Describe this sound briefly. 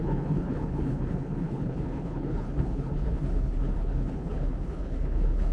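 Steady low rumbling ambience of a large underground salt-mine hall, with no distinct events standing out.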